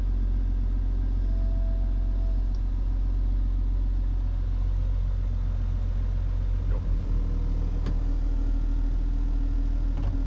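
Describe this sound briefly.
Diesel truck engine running steadily, a low drone heard from inside the cab.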